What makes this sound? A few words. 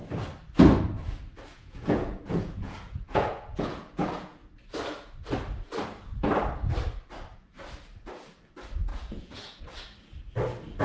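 broom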